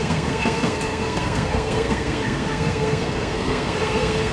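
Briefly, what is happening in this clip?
Double-stack intermodal container well cars of a freight train rolling past at steady speed, their steel wheels clattering over the rail joints. A steady ringing tone runs under the rolling noise throughout.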